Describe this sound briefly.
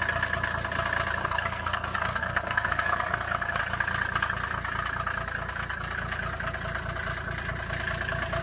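Mercedes-Benz W460 G-Wagen 300 TD turbodiesel engine idling steadily at an even rhythm.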